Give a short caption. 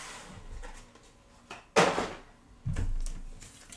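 Trading-card packaging and holders handled on a tabletop: a soft rustle.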